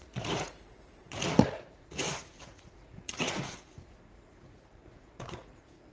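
Footsteps crunching in deep fresh snow: about five separate crunches at an uneven pace, the second one the loudest.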